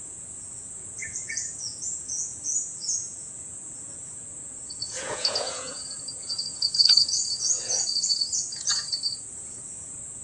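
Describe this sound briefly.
Insects droning steadily at a high pitch.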